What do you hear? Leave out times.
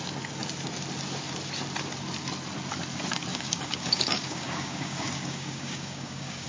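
Heavy steel chain dragged over the ground by bulldozers, clanking and rattling as it rips out and drags stumps and brush.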